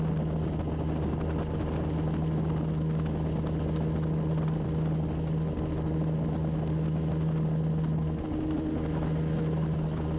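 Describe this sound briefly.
Outboard motor of a flats skiff running at a steady cruise, its pitch holding even, with a rush of wind and water under it.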